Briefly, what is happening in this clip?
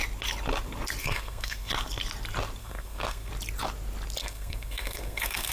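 Close-miked biting and chewing of hollow ice frozen in the shape of a glass: a steady run of sharp, irregular crunches and crackles as the thin ice shell snaps and breaks between the teeth, with several louder bites.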